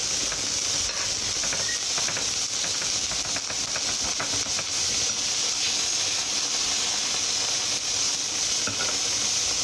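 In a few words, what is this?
simmering sauce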